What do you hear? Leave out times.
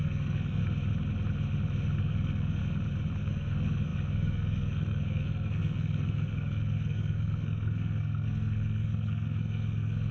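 Honda VTX 1300's V-twin engine running steadily at cruising speed, with wind and road noise.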